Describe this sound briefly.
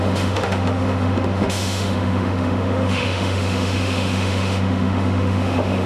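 Hurdle two-headblock circle sawmill running under load as it saws crossties: a steady low mechanical drone.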